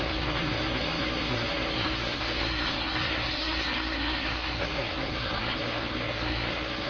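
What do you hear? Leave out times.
Pressure washer's engine running steadily under the loud hiss of its high-pressure water spray hitting house siding.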